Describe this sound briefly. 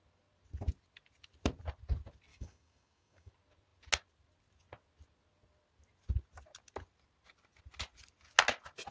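Plastic LEGO Technic parts being handled and fitted together: irregular small clicks, knocks and table taps as pins and pieces are pushed into place and set down.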